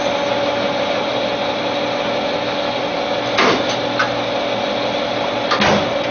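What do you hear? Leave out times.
Small Jet TL-25 turret lathe running with a steady hum, broken by about a dozen sharp metallic clunks at irregular spacing as the turret is indexed and the slide levers are worked by hand to machine a steel coupling.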